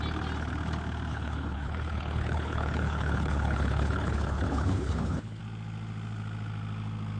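A small farm tractor's engine running steadily as it is driven, heard up close. About five seconds in, the sound cuts to the engine heard from farther off, quieter.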